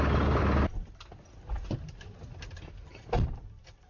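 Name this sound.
minibus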